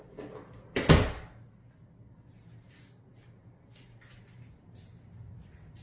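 A closet door swung shut, latching with one sharp knock about a second in, followed by faint soft scuffs.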